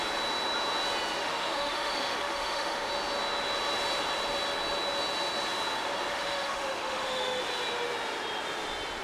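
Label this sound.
jet engine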